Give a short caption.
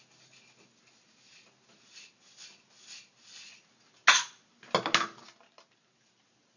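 Round hairbrush backcombing a section of long hair: short, irregular rasping strokes of the bristles, with several sharp clicks and knocks.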